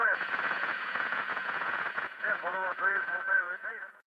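A man's voice with a thin, radio-like sound, its highs cut off, going quieter after the first moment and stopping abruptly at the very end.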